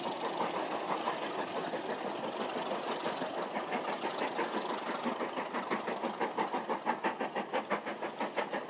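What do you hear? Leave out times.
LMS Black 5 two-cylinder 4-6-0 steam locomotive working hard on a climb: a fast, steady, unbroken beat of exhaust chuffs with rail noise from the train.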